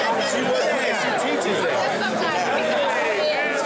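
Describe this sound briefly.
Crowd chatter: many voices talking over one another at once, steady and loud throughout.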